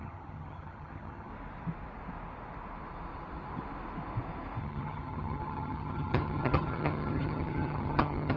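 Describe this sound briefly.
Electric light-rail tram passing a stop. Its approach is a low steady rumble.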